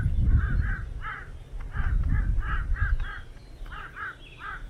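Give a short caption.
Crows cawing over and over, a long run of short calls one after another, with a low rumble underneath.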